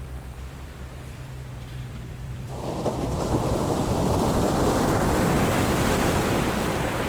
后沃村, Beigan Township - Sound of the waves
Sound of the waves, Very hot weather
Zoom H6 XY